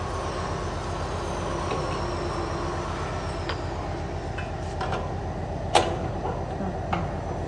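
Socket wrench clicking and clanking against the bolts as the screws holding a bearing on a jute cutting machine are tightened, over a steady machine hum. The loudest clank comes about six seconds in, with a few lighter clicks around it.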